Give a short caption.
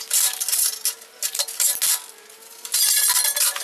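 Metal clinking and scraping in several spells as a long metal bar and a sheet of aluminium tread plate are handled and slid on a metal-topped workbench, with a faint steady hum underneath.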